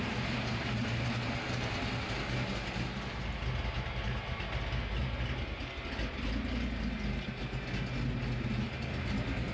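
Engine of a lowered 1950s Chevrolet pickup idling with a steady low rumble as the truck rolls slowly off.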